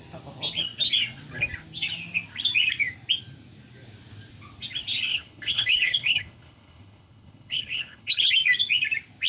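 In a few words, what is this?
songbird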